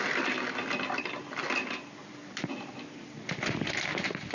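Dry dog kibble poured from a plastic zip-top bag onto a small wooden tray: the bag rustles, then pieces of kibble click and tap onto the wood in a scattered run of sharp ticks.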